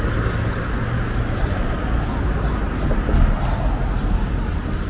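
Outdoor street ambience: a steady low rumble with faint bird chirps, and a low hum that builds near the end.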